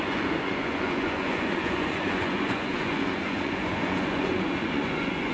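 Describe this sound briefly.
Freight train of bogie sliding-wall covered wagons rolling steadily past: a continuous rumble and rattle of wagon wheels on the rails, unbroken and even in level.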